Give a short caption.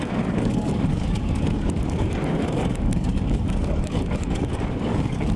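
Bobsleigh roller coaster car running at speed through its open steel trough: a loud, steady low rumble of the wheels on the track, with scattered light clicks and rattles and wind buffeting.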